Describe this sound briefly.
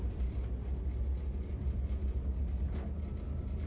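V/Line N class diesel-electric locomotive running at speed.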